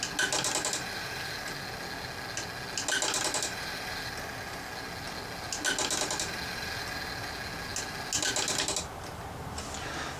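Running brass fusee movement of a Dent grand sonnerie bracket clock, making mechanical clicking. Groups of rapid sharp clicks come about every two and a half seconds, four times, each led by a single click. No bells or gongs sound.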